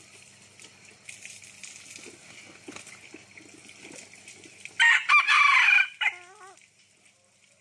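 An F2 red junglefowl rooster crowing once about five seconds in: a short, loud crow that ends abruptly with a brief falling tail. Before it, a faint steady high hiss and a few soft clicks.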